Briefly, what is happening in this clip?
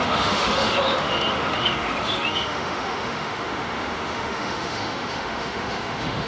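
Munich low-floor electric tram running past and away.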